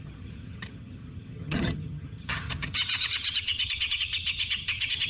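Caged male green leafbird (cucak hijau) singing a fast, loud run of even, repeated notes at about ten a second, starting about two and a half seconds in: the rapid 'full nembak' burst that keepers play to set silent birds singing. A single short thump comes about one and a half seconds in.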